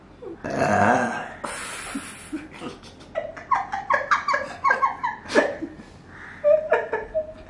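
A man laughing in a run of short, broken bursts through the middle, after two breathy, hissing bursts about a second and two seconds in. Near the end comes a steady held tone, a voice humming with the mouth closed.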